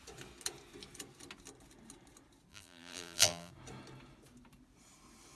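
Small clicks and taps of hands fitting wires into an immersion heater's thermostat, with one sharp click about three and a half seconds in.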